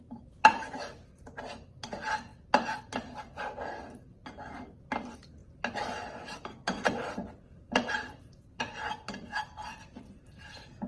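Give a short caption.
A spoon scooping macaroni and cheese from a bowl, scraping and clinking against it in irregular strokes. Several of the clinks ring briefly.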